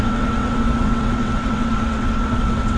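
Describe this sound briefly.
Seibu 301 series resistance-controlled electric train running, heard inside motor car MoHa 301-10: a steady high whine over a constant wheel-on-rail rumble.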